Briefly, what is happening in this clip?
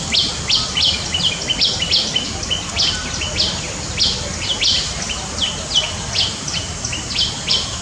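Outdoor wildlife ambience.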